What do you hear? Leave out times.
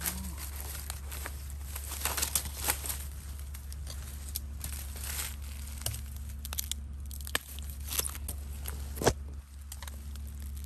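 Footsteps crunching and crackling through thick dry bamboo and oak leaf litter, with irregular sharp snaps of dry twigs and leaves, over a steady low hum.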